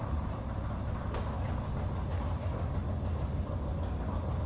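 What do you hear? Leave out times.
Long metro escalator running, heard while riding it down: a steady low rumble with a faint rattle.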